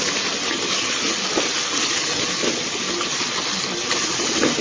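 Meat and cumin frying in oil in a metal pressure-cooker pot, sizzling steadily, with a wooden spoon stirring and scraping through it in small scattered clicks.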